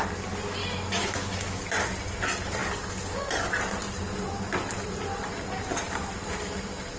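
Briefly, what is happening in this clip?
Metal spoon scraping and knocking against a steel pan while stirring a thick spinach-and-potato curry.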